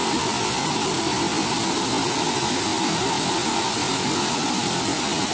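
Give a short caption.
Steady rush of water pouring down a rock face in a small waterfall, churning white water at close range.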